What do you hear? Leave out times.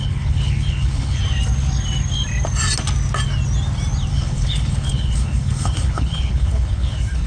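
Rural outdoor ambience: small birds chirping and calling over a low, steady rumble, with a few sharp, separate taps as a knife cuts on a wooden board.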